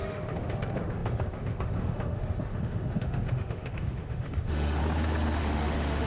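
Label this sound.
bulldozer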